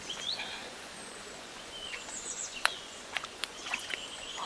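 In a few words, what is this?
splashing water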